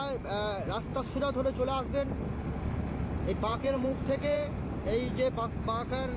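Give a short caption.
A man talking, with a steady low rumble of wind and road noise from a moving vehicle underneath his voice.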